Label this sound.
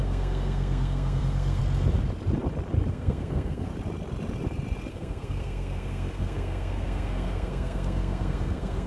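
combine engine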